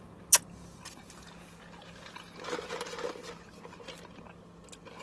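Soft sucking and slurping as a drink is sipped through a straw from a fountain cup, loudest a little past halfway, after a single sharp click about half a second in. A low steady hum runs underneath.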